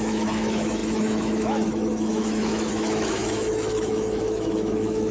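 Wood hammer mill running, a loud steady drone with several held tones and no change in pace.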